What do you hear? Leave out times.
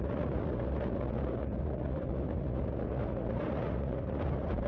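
Heavy wind buffeting the microphone of a motorbike riding along a road at speed, with the engine's steady drone underneath.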